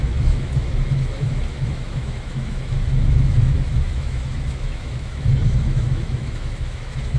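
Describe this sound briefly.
Steady rain falling in a thunderstorm, under a low rumble that swells and fades several times.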